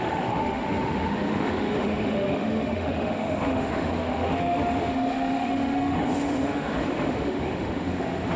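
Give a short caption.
JR Central 383 series limited express Shinano electric train pulling out along the platform. Its traction-motor whine climbs slowly in pitch as it gathers speed, with brief wheel squeals and clacks of the wheels over the rail joints.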